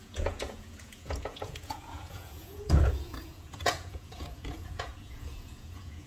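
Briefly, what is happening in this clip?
Light handling sounds as a cardboard cut-out template is held up to a hole in a drywall ceiling: scattered taps and scuffs.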